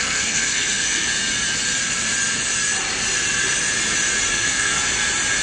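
Hydraulic power unit of a 160-ton scrap metal baler running: electric motor and hydraulic pump giving a steady high hiss with a faint whine.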